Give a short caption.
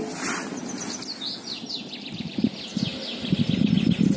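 Wild songbirds singing.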